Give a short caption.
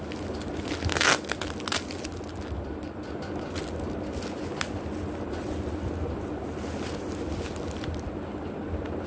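Thin plastic packaging crinkling and crackling as hands handle and unwrap plastic-wrapped party decoration packs.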